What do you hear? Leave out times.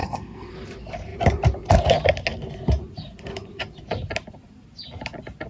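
Handling noise: scattered clicks and knocks as the camera is grabbed and repositioned.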